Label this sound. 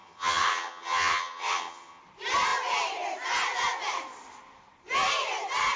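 children shouting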